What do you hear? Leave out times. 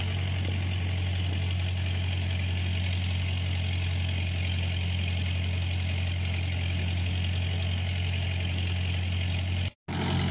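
Fishing boat's engine running steadily, a deep, even drone that holds throughout.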